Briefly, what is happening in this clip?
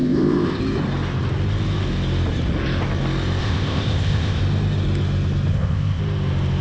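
KTM 890 Rally's parallel-twin engine running under load off-road, the throttle rolled on and off so the revs rise several times, over wind and tyre noise on sand.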